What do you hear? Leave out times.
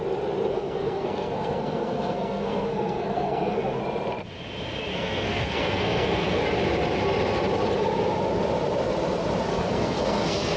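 Busy city street traffic with trams running on rails and horns tooting.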